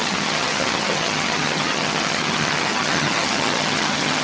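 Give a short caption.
Fireworks display.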